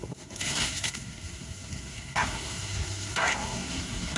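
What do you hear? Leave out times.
Banana slices deep-frying in a wok of hot oil, sizzling steadily.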